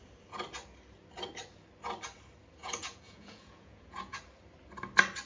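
Large tailor's shears cutting through folded cloth: a series of short snips, roughly one a second, one sharper than the rest near the end.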